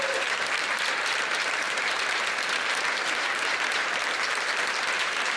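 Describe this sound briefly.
Audience applauding, loud and steady throughout.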